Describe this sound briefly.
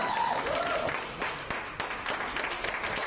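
Audience applauding.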